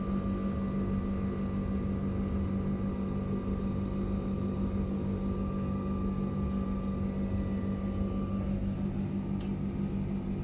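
Necta Solista coffee vending machine running as it makes a drink: a steady electric hum with a thin high whine that stops a couple of seconds before the end.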